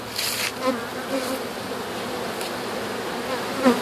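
A honeybee swarm buzzing steadily. A few single bees buzz louder close by, each with a short slide in pitch, and the loudest comes near the end.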